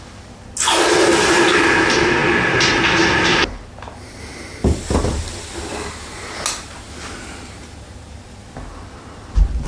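Red-hot steel billet clamp quenched in water: a loud hiss with steady tones that lasts about three seconds and cuts off, then a clunk as the cooled clamp is set back down on the kiln shelf, with a sharp click and another thump near the end.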